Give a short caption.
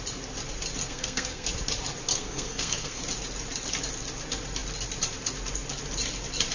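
Arsa pitha deep-frying in hot oil: a continuous, irregular crackle and spatter of popping oil, the oil spurting up in a 'fountain'.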